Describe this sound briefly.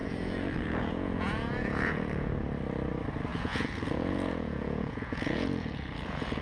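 Motocross dirt bike engine heard from the rider's helmet camera, revving up and falling back again and again as the throttle is opened and closed and the rider shifts along the track. Short knocks now and then break through the engine sound.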